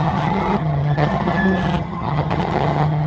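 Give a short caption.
Peugeot 206 WRC's turbocharged four-cylinder rally engine, heard from inside the cabin, revving hard and falling back repeatedly as the car is driven fast around a circuit, with sudden pitch drops at gear changes. Tyres squeal at times through the corners.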